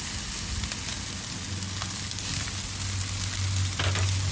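Chicken pieces sizzling on a barbecue grill grate, a steady crackling hiss, with a low hum growing louder over the second half.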